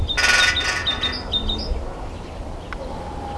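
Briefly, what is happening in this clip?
A great spotted woodpecker drumming on a power-line pole.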